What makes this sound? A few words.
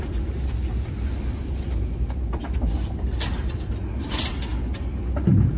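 room tone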